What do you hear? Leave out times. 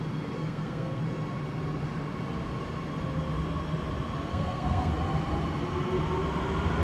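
Shenzhen Metro Line 2 subway train pulling away from the platform. Its motor whine rises in pitch, and its running noise grows louder as it speeds up.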